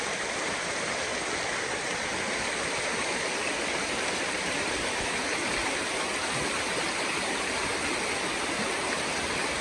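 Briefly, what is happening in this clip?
Steady rush of a mountain river running over rocks.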